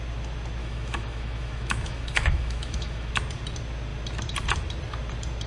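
Computer keyboard keys and mouse buttons clicking irregularly, a few at a time, over a low steady hum.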